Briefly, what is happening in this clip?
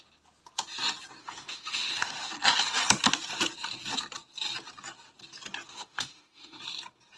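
Cardboard window box and plastic packaging of a die-cast model bus being handled and opened: irregular scraping and rustling.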